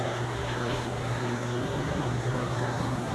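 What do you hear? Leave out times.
Steady low hum with an even rushing noise, the running background of a workshop.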